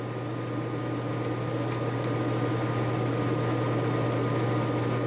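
Flux sizzling under a wide blade soldering-iron tip pressed on BGA pads as it melts the old lead-free solder, growing steadily louder, over a steady low hum.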